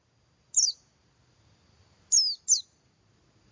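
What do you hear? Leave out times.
Male buxtoni white-eye (pleci buxtoni) calling.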